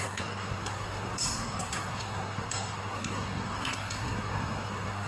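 Chopsticks clicking and tapping against a ceramic plate and bowl while picking up noodles: a dozen or so scattered light clinks, the sharpest a little under one and a half seconds in. A steady low hum runs beneath.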